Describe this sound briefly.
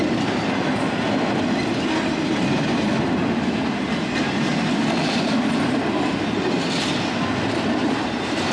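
Trailer-on-flatcar freight train rolling past close by: a steady rumble of steel wheels on rail.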